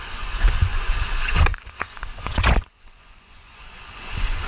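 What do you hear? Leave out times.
Whitewater rushing and splashing over a riverboard-mounted action camera as the board surfs a river wave, with low thumps of water slapping the board.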